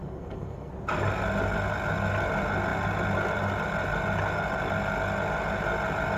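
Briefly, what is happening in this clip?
Braun electric citrus juicer running with an orange half pressed onto its spinning reamer: a steady motor hum with fine ticking.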